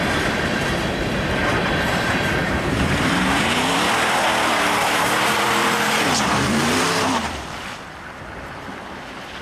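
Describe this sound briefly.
Freight train cars rolling through a grade crossing: a steady rumble of wheels on rail, with the crossing bell ringing faintly throughout.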